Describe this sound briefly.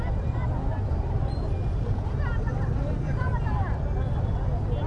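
Busy street din: many people chattering at once over the steady low rumble of idling motorcycles and traffic.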